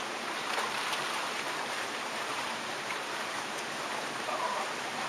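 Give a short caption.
Shallow river running over rocks, a steady rushing, with a few light splashes and knocks from people wading through it.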